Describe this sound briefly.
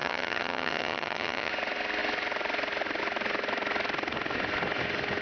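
Homemade single-seat helicopter running steadily in flight, its engine and rotor making a continuous drone.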